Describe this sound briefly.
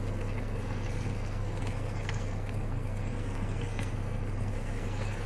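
Julienned raw potato strips sizzling in oil in a wok while a wooden spatula stirs and tosses them, with a few light scrapes against the pan, over a steady low hum.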